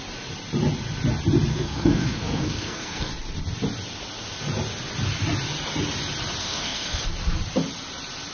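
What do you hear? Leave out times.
Foldable N95 mask-making machine running its production cycle.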